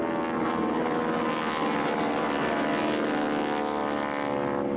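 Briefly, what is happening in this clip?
Formation of North American SNJ Texans flying overhead, their nine-cylinder Pratt & Whitney R-1340 radial engines and propellers droning together.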